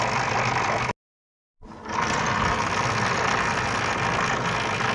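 Steady running of a small pickup truck's engine. It cuts out about a second in and fades back in a moment later.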